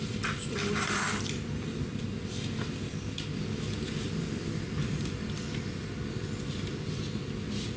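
Room tone: a steady low hum, with a short rustle about a second in and a few faint ticks.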